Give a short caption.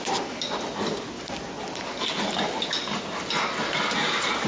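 A Basset Hound and an Italian Spinone play-fighting, mouthing at each other's jaws: irregular small clicks and short noisy bursts.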